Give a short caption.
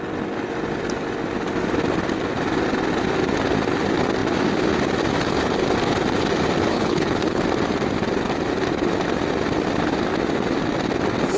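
Wind rush and engine noise from a moving Suzuki Sixteen scooter.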